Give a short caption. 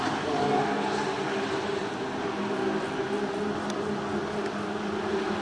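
A pack of Peugeot 208 race cars driving past on the circuit, several engines at once.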